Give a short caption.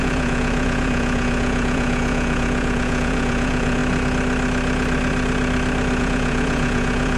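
Skid loader engine idling steadily.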